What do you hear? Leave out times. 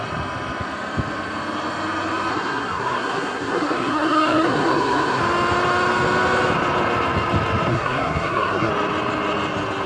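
Sur-Ron electric dirt bike's motor and drivetrain whining while riding.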